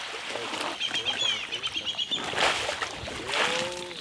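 Birds calling: a quick run of high chirps about a second in and a lower call near the end, over water sloshing and splashing as a saltwater crocodile moves through a shallow muddy creek.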